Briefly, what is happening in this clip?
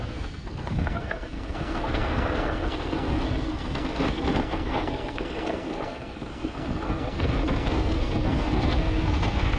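Canyon Spectral AL 6.0 mountain bike riding down a dusty, rocky trail: tyres crunching over dirt and stones and the bike rattling, with many short knocks. Wind rumbles on the chest-mounted action camera's microphone.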